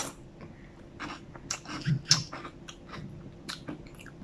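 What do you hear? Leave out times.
Close-up eating sounds of a McFlurry: irregular wet lip smacks and chewing, with occasional clicks of a plastic spoon against the cup, over a faint low hum.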